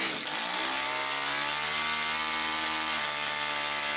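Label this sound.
model engine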